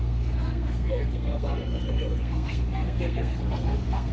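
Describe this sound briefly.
Open-air market ambience.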